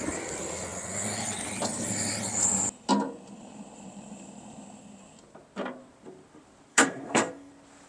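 A steady hiss that cuts off suddenly about two and a half seconds in, then a few sharp metal clinks and knocks as a stainless-steel wood stove is tended while the fire is being lit.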